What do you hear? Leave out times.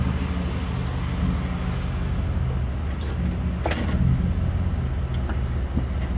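Ford F-150 pickup's engine running steadily at low speed as the truck crawls over slickrock.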